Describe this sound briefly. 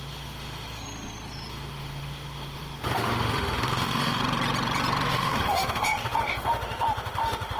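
Small side-by-side utility vehicle's engine running as it is driven, heard in several short clips cut together.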